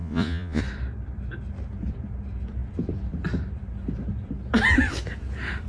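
Two cats play-fighting on carpet: soft scuffling and light thumps with a few short breathy puffs, and one louder, brief burst with a rising-then-falling pitch a little after four and a half seconds in.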